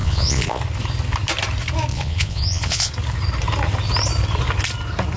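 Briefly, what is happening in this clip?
Live rice-field crabs clattering and scrabbling against each other and a plastic basin as they are picked out by hand: an irregular run of sharp clicks and rattles.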